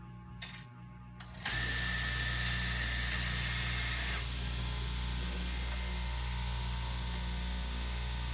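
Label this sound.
cloth cutting machine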